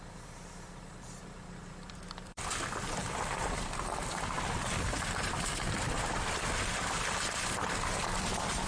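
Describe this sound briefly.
Vehicle engine idling with a steady, even low hum.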